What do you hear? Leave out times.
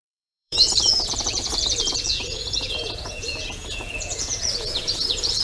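Garden birdsong: several small birds chirping and trilling high, with a pigeon cooing low over and over, over a steady low rumble.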